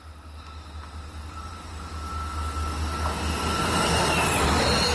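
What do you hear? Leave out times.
X 72500 diesel railcar approaching and passing close at speed, its engine and wheel noise growing steadily louder.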